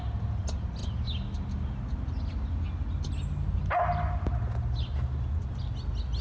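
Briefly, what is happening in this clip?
A dog barking outdoors in short barks, mostly in quick pairs, about eight in all, with small birds chirping faintly and a low steady outdoor rumble behind.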